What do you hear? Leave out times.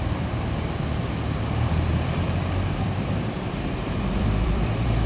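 Diesel engine of an ex-Long Win Alexander Dennis Enviro500 MMC double-decker bus running as it pulls away through a turn and approaches, a steady low hum over traffic noise.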